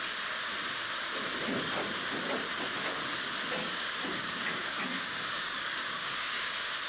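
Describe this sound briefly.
Steam hissing steadily from a 4-8-2 steam tender locomotive standing with its coal train.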